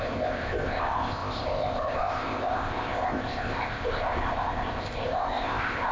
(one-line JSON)
{"title": "National Taiwan Museum, Taipei City - Protest", "date": "2014-04-27 15:48:00", "description": "Opposition to nuclear power, Protest\nSony PCM D50+ Soundman OKM II", "latitude": "25.04", "longitude": "121.52", "altitude": "21", "timezone": "Asia/Taipei"}